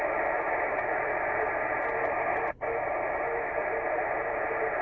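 Receiver hiss from a 10 GHz amateur microwave station's single-sideband receiver: steady, band-limited noise with a faint tone coming and going under it. The audio cuts out for an instant a little past halfway.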